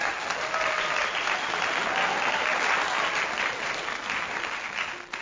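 A crowd applauding: steady, dense clapping with faint voices beneath. It cuts off abruptly near the end, and a child's high voice follows.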